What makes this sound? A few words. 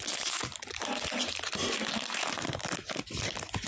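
foil wrapper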